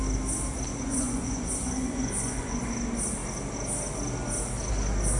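A cricket chirping steadily, short high-pitched chirps about every two-thirds of a second, over a faint continuous high whine.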